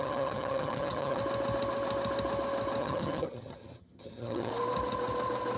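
Juki 2010 domestic sewing machine stitching quickly through a quilt sandwich with a ruler foot, motor whining steadily over a rapid run of stitch ticks. It stops abruptly about three and a half seconds in. About a second later it starts again, its whine rising as it comes up to speed.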